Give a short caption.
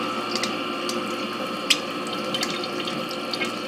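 Submersible sump pump running without pumping, water spurting from its thin vent pipe, a steady hum with light ticking.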